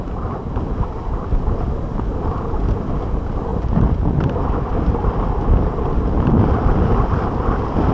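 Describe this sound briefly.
Wind buffeting the microphone of a camera riding on a moving mountain bike, mixed with the steady rumble and rattle of the bike rolling over a dirt track.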